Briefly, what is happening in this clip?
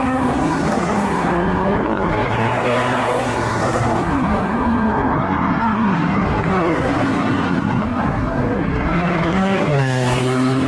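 Cars accelerating hard past one after another, engines revving up through the gears, with the pitch dropping at each shift.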